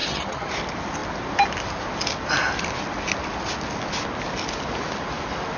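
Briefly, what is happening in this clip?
Hands digging in loose soil and roots around a buried glass bottle: scattered short scrapes, crumbles and knocks over a steady background hiss.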